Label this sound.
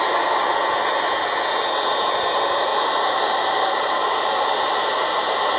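station ambience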